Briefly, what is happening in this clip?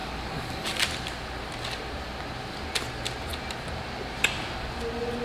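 Steady low machine hum in the room.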